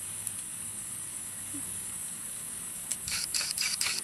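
Steady high-pitched chorus of crickets, with a few short clicks and rustles near the end.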